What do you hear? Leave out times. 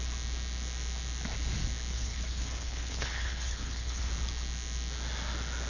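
A steady low electrical hum, with faint soft rubbing now and then as a cloth wipes marker off a whiteboard.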